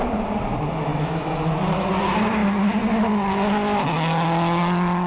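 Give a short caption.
A World Rally Car's turbocharged four-cylinder engine at high revs as the car drives past on a gravel forest stage.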